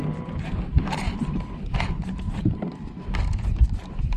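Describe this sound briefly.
Small waves lapping and slapping against a fishing kayak's hull in irregular light knocks, over a low wind rumble on the microphone.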